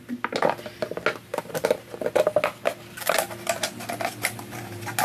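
Scissors cutting through a thin clear plastic drink bottle: an irregular run of sharp snips, with the plastic crackling as it is cut and handled.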